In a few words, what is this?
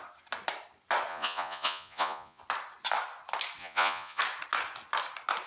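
footsteps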